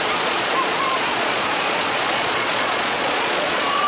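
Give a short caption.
River water rushing steadily over a small rocky cascade close to the microphone.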